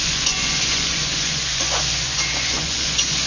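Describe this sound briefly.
Shredded cabbage and mixed vegetables stir-frying in a large steel kadhai: a steady sizzle, with a metal spatula scraping and clicking against the pan a few times as the vegetables are tossed.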